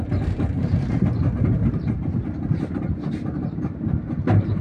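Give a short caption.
A small boat's engine running steadily at low speed.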